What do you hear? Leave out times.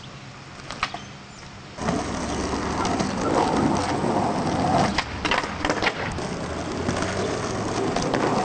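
Skateboard wheels rolling on rough concrete in several long stretches, broken by sharp clacks of the board hitting the ground during tricks.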